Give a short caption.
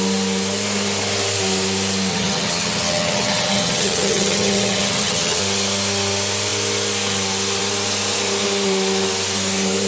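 Bissell PowerForce Bagless Turbo upright vacuum cleaner running steadily as it is pushed over carpet: a constant motor hum under a rush of air.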